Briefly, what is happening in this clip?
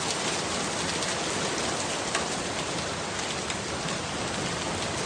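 Heavy rain pouring steadily.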